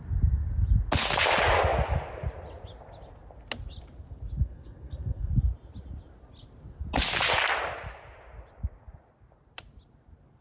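Two suppressed rifle shots about six seconds apart from a stock Geissele Super Duty AR-15 fitted with an Anechoic Anechox 223 titanium low-back-pressure suppressor, each a sharp crack that fades out in a long echo.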